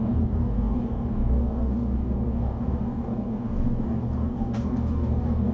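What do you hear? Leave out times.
Steady low hum of a portable air conditioner running.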